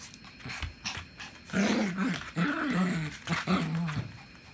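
Small mixed-breed dog play-growling at a bare foot: one wavering growl lasting about two and a half seconds that dips lower near its end. A few soft knocks come just before it.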